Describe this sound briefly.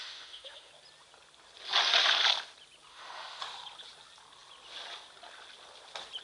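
African elephants drinking at a waterhole.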